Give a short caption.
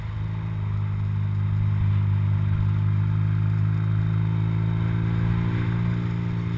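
BMW R80RT's air-cooled flat-twin boxer engine running at steady cruising revs, with wind rush.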